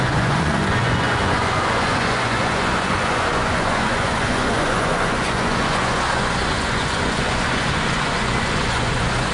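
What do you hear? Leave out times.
A car driving on a wet road, heard from inside the cabin: steady tyre and road noise over a low engine hum. A few brief swells come as other traffic passes.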